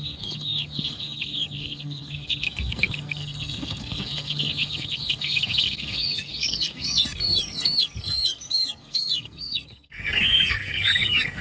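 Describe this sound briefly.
A flock of young chicks peeping nonstop: many rapid, high, overlapping chirps.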